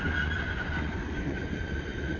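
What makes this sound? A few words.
miniature train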